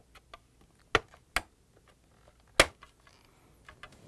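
Plastic snap clips on a Samsung refrigerator water filter housing assembly clicking open as they are pried with a flathead screwdriver: four sharp clicks spread over about three seconds, with faint ticks of plastic between.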